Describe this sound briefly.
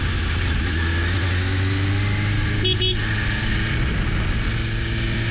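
1998 Suzuki GSX-R600 SRAD's inline-four engine running at a cruise over a steady rush of wind noise.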